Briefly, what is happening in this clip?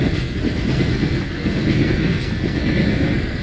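A freight train rolling past steadily, its cars and wheels running along the rails.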